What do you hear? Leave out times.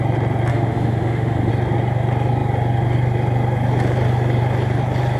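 A road vehicle's engine running steadily while travelling along a street, with road and tyre noise.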